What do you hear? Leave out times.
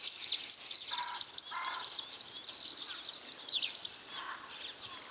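Eurasian skylark singing.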